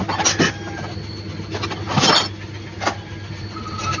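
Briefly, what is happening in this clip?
Metal clinks and knocks of motorcycle wet-clutch parts (clutch plates, clutch basket and housing) being handled and pulled off the shaft by hand as the clutch is taken apart. The clicks are scattered.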